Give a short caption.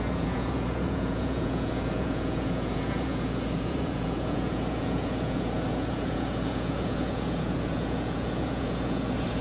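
Heavy harvest machinery running: the steady engine drone of a combine harvester and tractor at work, with a deep even hum.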